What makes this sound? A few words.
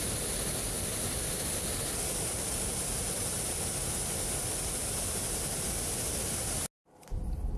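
weir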